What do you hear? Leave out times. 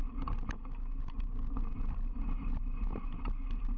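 Mountain bike rattling along a dirt forest trail, with wind rushing on the microphone and frequent sharp knocks and clatters from bumps and roots.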